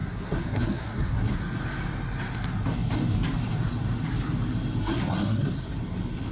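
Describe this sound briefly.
Passenger train running along the track, heard from inside the carriage: a steady low rumble with irregular sharp clicks of the wheels on the rails.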